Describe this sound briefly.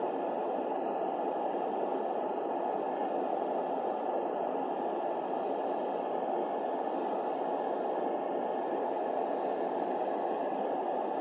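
Propane burner firing a metal-melting furnace, a steady rushing noise that does not change while aluminum melts in the crucible.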